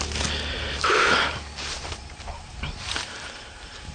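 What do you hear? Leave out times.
A man breathing hard in separate breaths while walking, with footsteps and rustling through low sugarcane.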